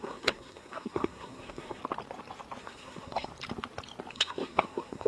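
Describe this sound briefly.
Close-miked eating of braised pork knuckle: biting, chewing and wet smacking of skin and meat, a fast run of small clicks.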